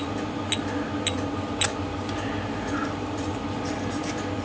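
NV17 measuring tweezers ticking from their beeper about twice a second while the tips are on a component, stopping after about a second and a half; then a single sharper click as the tips are moved on the board, over a faint steady hum.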